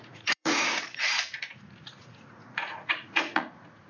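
Cordless drill/driver running in two short bursts as it backs out the 3/16-inch Allen bolts holding a motorcycle radio, followed by several short clicks of the tool and bolts being handled.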